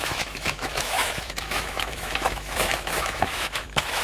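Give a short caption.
Stiff bag fabric rustling and crinkling as it is handled, pressed flat and turned by hand, in irregular bursts over a low steady hum.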